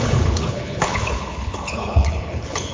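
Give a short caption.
Badminton rackets striking a shuttlecock in a rally.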